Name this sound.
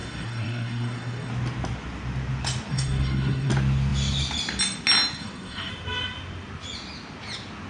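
background noise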